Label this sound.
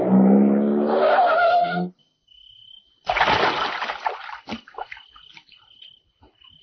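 car engine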